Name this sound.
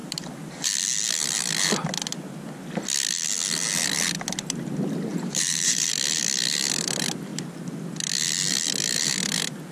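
fishing reel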